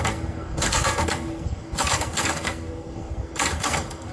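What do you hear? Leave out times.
1935 Imperial 'The Good Companion' No. 1 manual portable typewriter being typed on.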